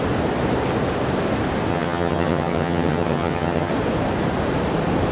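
A steady, even rushing noise, like running water or wind, with a short sharp noise at the very start and a few faint ticks and rustles as a textile motorcycle jacket is handled.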